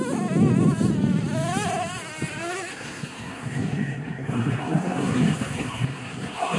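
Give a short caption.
Radio-controlled truck's motor whining, its pitch rising and falling again and again as the truck speeds up and slows down.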